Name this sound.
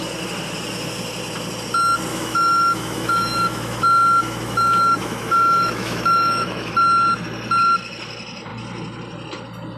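excavator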